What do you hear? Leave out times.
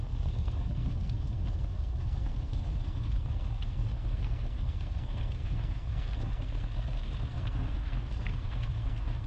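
Steady wind noise on the microphone of a moving e-bike, a continuous low rumble with a fine crackling hiss over it.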